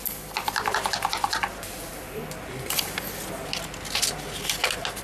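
Hand-handling noise: a quick run of small dry clicks and taps in the first second and a half, then scattered single clicks, as a vape's packaging and folded paper user manual are handled.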